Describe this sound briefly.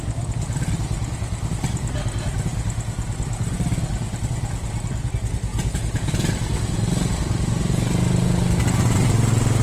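Engines of a wartime jeep and a military motorcycle running at low speed as they drive slowly past.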